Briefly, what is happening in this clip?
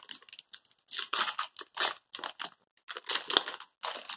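Paper wrapper of a Fritt chewy candy strip being peeled open by hand, rustling, crinkling and tearing in quick irregular bursts.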